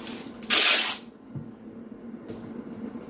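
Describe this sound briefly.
Masking tape being pulled off the roll in several short rips.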